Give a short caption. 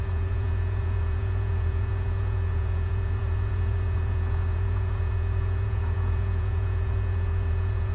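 Steady low electrical hum with a faint even hiss and a few constant thin whining tones above it, unchanging throughout.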